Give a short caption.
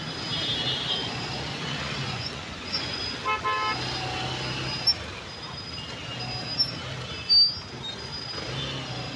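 Congested road traffic heard from a two-wheeler in the jam: engines humming throughout and vehicle horns honking again and again, some in short toots and some in longer blasts.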